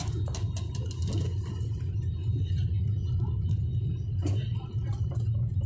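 Cabin noise of a jet airliner rolling on the ground: a steady low rumble from the engines and wheels, with scattered short rattles and knocks.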